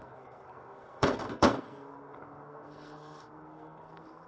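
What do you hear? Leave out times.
A knife cutting through a freshly baked, crisp-crusted pizza on a board. There are sharp chops.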